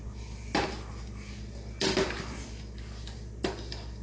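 Kitchenware being handled on a counter: three short knocks, about a second in, about two seconds in (the loudest) and near the end, over a faint steady low hum.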